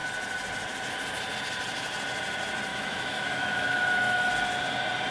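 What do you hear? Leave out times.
Steady drone of bakery machinery with a high, even whine over it, growing gradually louder.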